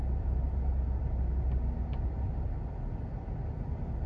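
Steady low rumble of road and engine noise heard inside a car's cabin while driving slowly through town.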